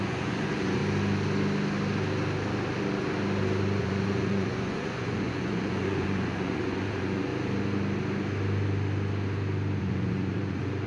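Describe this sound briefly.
Steady, loud diesel drone of a passenger train standing at the platform, its engines idling.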